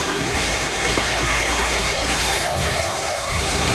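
Horror film soundtrack: a steady low rumbling drone, with short, strained voice sounds rising and falling over it. It cuts in suddenly at the start.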